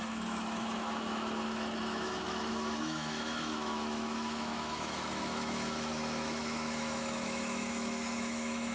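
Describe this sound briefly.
Small engine of a walk-behind double-drum roller running at a steady speed while the roller is driven over bare soil: a steady hum at one pitch.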